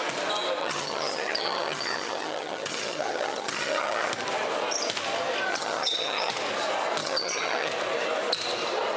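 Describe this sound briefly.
Live basketball game in a large gym: a basketball bouncing repeatedly on the hardwood court as it is dribbled, with players and spectators calling out throughout.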